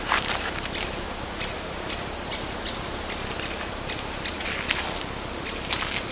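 Outdoor ambience: a steady hiss with scattered short clicks and brief high chirps.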